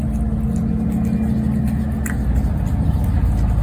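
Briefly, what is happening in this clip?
A cat chewing and licking wet cat food off a plate.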